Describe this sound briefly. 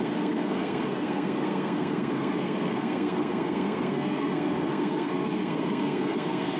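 Steady low hum and hiss inside the driver's cab of a Gautrain electric train as it creeps slowly along a station platform.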